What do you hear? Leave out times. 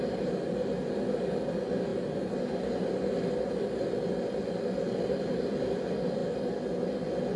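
Forge burner running with a steady, unbroken low rushing noise while a knife blade is brought back up to hardening heat just before the quench.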